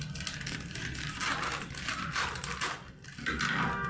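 Scissors cutting open a plastic snack packet, the packet's film crinkling and rustling as it is handled, with a louder crinkle about three and a half seconds in.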